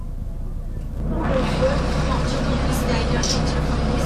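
City bus running with a steady low engine rumble inside the cabin; about a second in, a loud, steady rushing noise sets in, typical of the bus driving through floodwater that is getting inside. Passengers talk over it.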